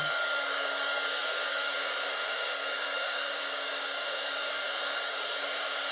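Handheld heat gun running steadily, its fan giving a high whine over the rush of blowing air, as it heats a solder-seal wire splice until the solder melts.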